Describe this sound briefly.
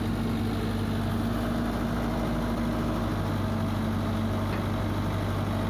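Diesel engine of a Komatsu WB140 backhoe loader running steadily at an even speed.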